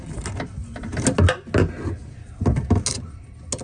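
Irregular knocks and clinks of metal parts and tools being handled while tightening a kitchen faucet's mounting hardware, a handful of separate sharp strikes, loudest in the middle.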